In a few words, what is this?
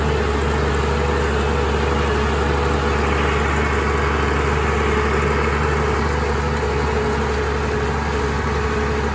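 tractor engine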